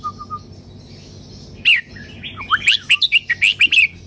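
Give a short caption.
Red-whiskered bulbul singing.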